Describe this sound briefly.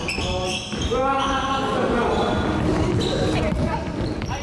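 A basketball game on a wooden gym floor: the ball bouncing repeatedly as it is dribbled, with players' voices calling out throughout.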